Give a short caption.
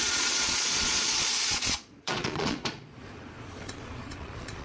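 Clicks and clinks of tools on metal.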